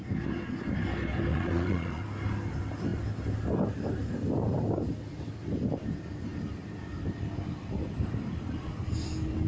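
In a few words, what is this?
bus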